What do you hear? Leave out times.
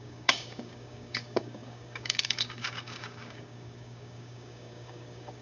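Scattered sharp clicks and short rattles of a hand tool working on plastic and metal body parts at a car's front wheel arch.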